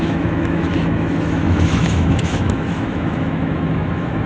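Moving car heard from inside the cabin: a steady low hum of engine and road noise.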